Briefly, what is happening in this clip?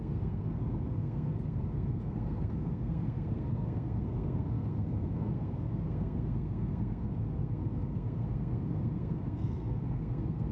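Steady roar of a Boeing 737-900ER's cabin noise on approach, its CFM56-7B turbofan engines and the airflow over the airframe heard from a seat by the wing, with a faint steady hum running through it.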